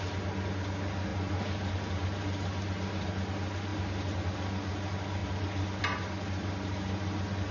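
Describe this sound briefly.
Potato curry simmering and sizzling in a wok, over a steady low hum, with a few light knocks of a spatula against the pan.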